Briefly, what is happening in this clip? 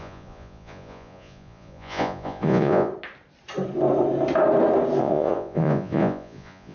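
A series of knocks and clatters.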